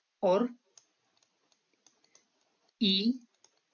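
Two short spoken words with faint, irregular light clicks between them, from a stylus tapping on a writing tablet while handwriting.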